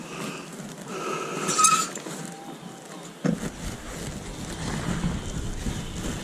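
Clothes hangers sliding and scraping along a metal clothes rail as coats are pushed aside, with one sharp squealing scrape about two seconds in and a knock a little later, over low outdoor background.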